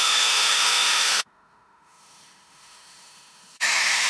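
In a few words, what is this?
power tool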